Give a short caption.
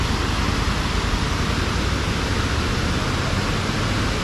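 Waterfall rushing steadily, a continuous dense roar of falling water.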